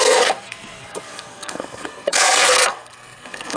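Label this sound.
snow shovel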